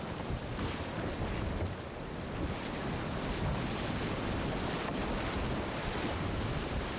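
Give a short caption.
Whitewater rapids rushing in a steady, loud wash of water noise, with wind buffeting the microphone.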